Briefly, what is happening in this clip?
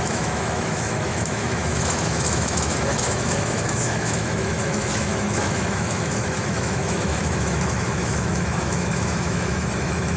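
Interior of a Stagecoach bus on the move: steady engine drone and road noise, with a few light clicks and rattles from the cabin.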